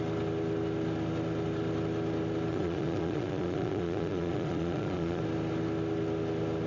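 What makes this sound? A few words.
wood chipper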